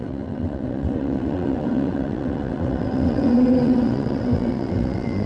Soundscapes > Urban
Sound of tram moving near a stop in Tampere. Recorded with Apple iPhone 15.